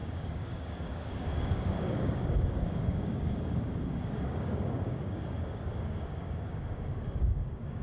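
Kawasaki C-2 transport's twin turbofan engines at takeoff power as it climbs away: a deep, steady rumble with a thin steady whine on top.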